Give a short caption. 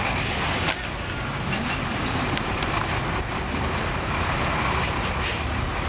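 Steady running noise of a moving vehicle: a constant rumble with a few brief, faint high squeals.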